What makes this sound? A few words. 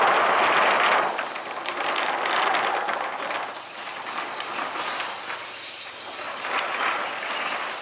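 vehicle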